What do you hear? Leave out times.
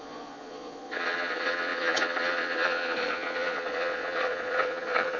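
1910 Edison Model 1A Amberola playing an early 1904 Edison two-minute black wax Gold Moulded cylinder.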